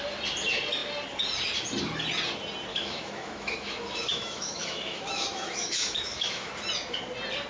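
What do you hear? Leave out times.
Caged white Java sparrows chirping: many short, quick chirps from several birds, overlapping and continuous.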